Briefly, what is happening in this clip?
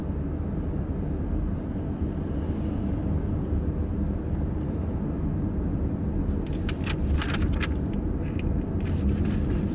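Steady low rumble of a car driving along.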